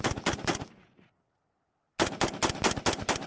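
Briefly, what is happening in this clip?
Daniel Defense AR-15 in 5.56 mm with a BattleComp muzzle brake, fired rapidly.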